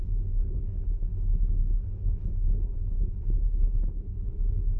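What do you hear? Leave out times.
Vehicle driving along a sandy off-road track, picked up by a camera mounted on the vehicle: a steady low rumble of engine and tyres that wavers in loudness.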